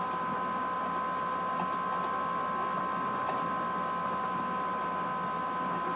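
Steady low hiss and a thin high electrical hum from the recording setup, with a few faint computer mouse clicks.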